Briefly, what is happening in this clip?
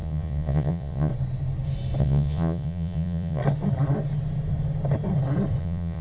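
Car driving: steady low engine and road rumble, with frequent irregular ticks over it.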